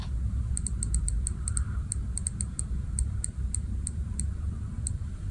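iPad time-picker wheel ticking as a finger scrolls the alarm minutes: about twenty quick, high clicks, one per minute step, close together at first and then spreading out as the wheel slows. A steady low hum runs underneath.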